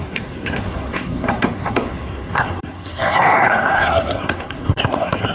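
A rooster crowing once, a long call a little past midway that drops in pitch at the end, with a shorter call after it. Small clicks and taps of a plastic socket, wires and a screwdriver being handled are heard throughout.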